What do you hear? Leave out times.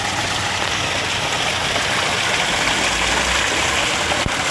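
Water of a pondless garden waterfall splashing down small stone ledges into its basin, a steady, even rush.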